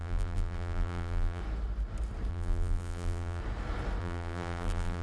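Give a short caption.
Vehicle driving along a sandy desert track: a steady, loud low rumble of engine and tyres.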